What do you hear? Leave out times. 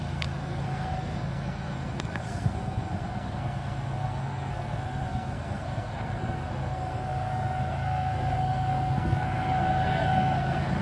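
Low, steady rumble of a freight train's diesel locomotives approaching from a distance.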